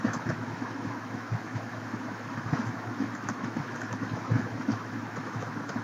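Typing on a computer keyboard: irregular quick key clicks over a steady low hum.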